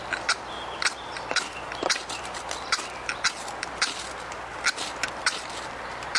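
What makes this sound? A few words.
ferro rod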